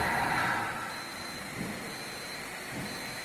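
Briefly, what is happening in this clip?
Steel coil upender running as its cradle slowly tilts.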